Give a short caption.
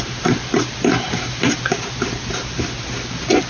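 Small clicks and taps of a hex driver working 6 mm screws into a carbon-fibre drone frame, a handful of sharp ticks at irregular intervals.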